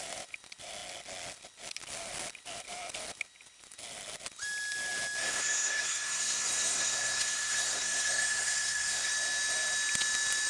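Sandpaper wrapped on a Teflon dowel being rubbed back and forth in the fuller of a steel knife blade, in uneven strokes. From about four and a half seconds in, a steady high whistle-like tone with a hiss joins the strokes and holds.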